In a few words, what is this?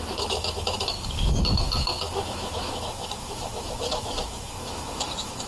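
feeler gauge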